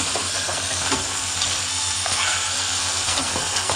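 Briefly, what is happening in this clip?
Automatic lipstick-cap assembly machine running: a steady low hum from its vibratory bowl feeders under a constant hiss, with scattered clicks and clatter of caps and pneumatic actuators.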